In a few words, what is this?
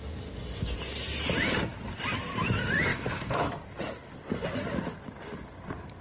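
RC truck motor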